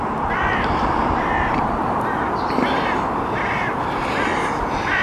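Crows cawing, a series of short calls about one a second, over a steady rush of wind on the microphone.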